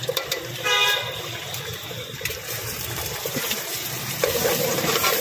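Eggs and oil sizzling in a large aluminium pot over a burner, a steady hiss. A vehicle horn sounds briefly about a second in.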